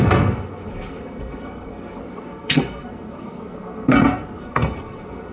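Kitchen handling sounds: a short rustle at the start, a sharp click, then the metal lid of a cooking pot clanking about four seconds in, followed by a lighter knock.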